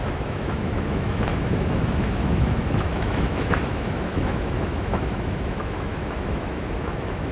Brakel, Germany - Plastic Greenhouse at Night
01:30 inside a 4x3 meter greenhouse made of plastic sheeting. Microphone placed on the ground on a small tripod approximately 0.5 meters in from the entrance.
The location of the greenhouse is at a family friends house in the immediate area. I didn't geo locate the exact spot for privacy reasons.
Recorded with a Zoom h5 XYH-5 Capsule.